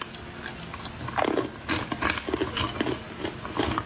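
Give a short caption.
Hard ice crunched and chewed between the teeth, with ice cubes clinking and a metal spoon scraping in a glass. Dense, irregular crackles and knocks go on throughout.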